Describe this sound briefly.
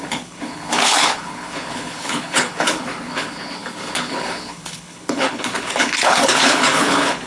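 Canon PIXMA MG7170 all-in-one printer's mechanism running with a faint steady whir and clicks.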